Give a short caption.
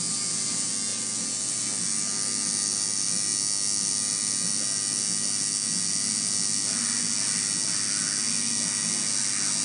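Tattoo machine running with a steady electric buzz and a thin, high, even whine.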